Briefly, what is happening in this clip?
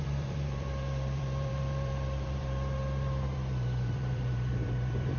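Engine of a compact loader with a manure scraper blade running steadily under load as it pushes slurry along a concrete floor.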